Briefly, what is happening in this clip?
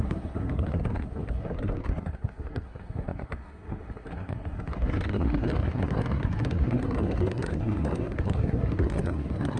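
Wind buffeting the microphone of a phone filming from a moving car, over road and traffic noise.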